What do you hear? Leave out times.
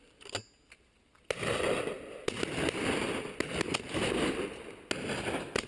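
Handling noise from a camera mounted on a shotgun as the gun is carried and swung.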